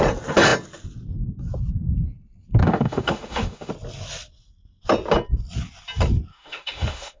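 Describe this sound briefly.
A cardboard box being opened and its packaging handled, with irregular tearing and crackling, and knocks and clinks from the metal mounting brackets inside.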